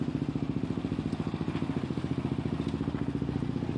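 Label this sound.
ATV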